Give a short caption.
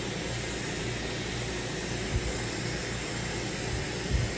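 Dyson Supersonic hair dryer blowing steadily, a constant rushing hiss of air. A few short low thumps break through it.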